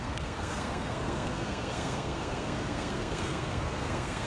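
Steady rush of water pouring through a dam's open spillway gates into the churning tailwater.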